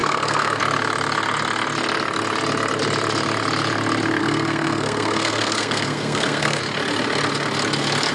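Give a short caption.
Tractor-driven Deleks DK-1800 disc wood chipper running off the PTO, a dense rushing noise of branches being chipped over the tractor engine's steady hum.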